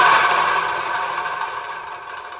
Sound effects > Objects / House appliances
Contact mic recording of knives and forks being banged. Recorded on zoom h2.